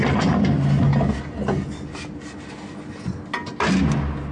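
Metal parts of a Front Runner Slimline II roof rack clattering and knocking as they are handled during assembly. A busy run of clicks comes first, then a single loud knock near the end.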